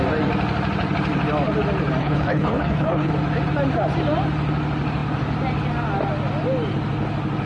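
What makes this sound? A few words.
vehicle engine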